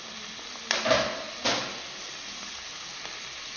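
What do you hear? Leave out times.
Sliced red onions sizzling steadily in hot oil in a stainless steel frying pan, early in frying.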